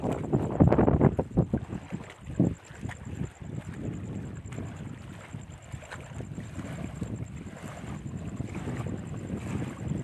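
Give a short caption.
Wind buffeting the microphone on an open reservoir shore.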